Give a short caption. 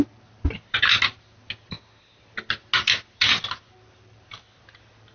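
Scattered short rustles and clicks of clothing and handling close to the microphone as a jacket is put on, coming in irregular bursts with quiet gaps between them.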